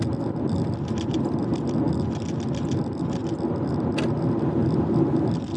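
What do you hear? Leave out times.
Car on the move: a steady rumble of tyre and road noise mixed with engine hum.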